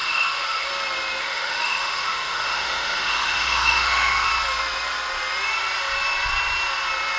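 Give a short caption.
Small electric radio-controlled Blade helicopter flying: a steady high motor-and-rotor whine that wavers up and down in pitch.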